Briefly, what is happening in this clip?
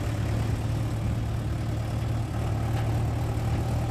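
Swaraj tractor's diesel engine running steadily under way, heard close from the driver's seat beside the exhaust stack.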